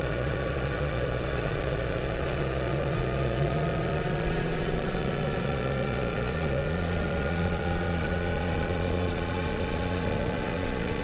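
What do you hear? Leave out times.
Kawasaki Z900RS's inline-four engine through its stock exhaust, heard on board while riding.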